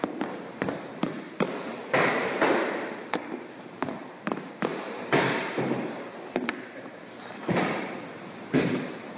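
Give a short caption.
Hockey shooting practice: a stick scrapes and slaps pucks off the surface, and the pucks clack off the goalie's pads, stick and the boards.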